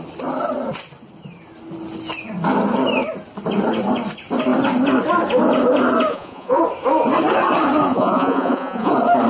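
Cavalier King Charles Spaniel puppies play-growling almost continuously as they tug at a toy together, with a short lull about one and a half seconds in.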